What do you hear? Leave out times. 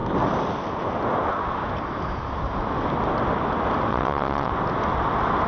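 Airflow rushing over an action camera's microphone in paraglider flight.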